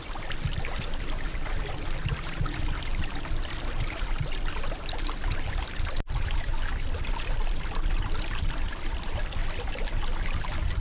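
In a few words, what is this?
ambience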